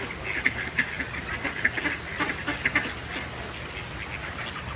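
A flock of mallard ducks quacking, many short calls overlapping, busiest in the first three seconds and thinning out after.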